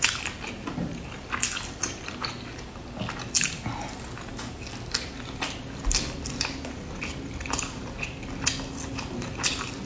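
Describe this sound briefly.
A person biting and chewing crisp fried food close to the microphone: many sharp, irregular crunches and mouth clicks.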